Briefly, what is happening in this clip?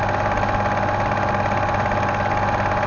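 A cine film projector running with a steady mechanical hum.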